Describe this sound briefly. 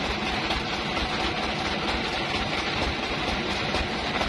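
Band sawmill running steadily without cutting: a fast low throb from the drive under a steady high whine.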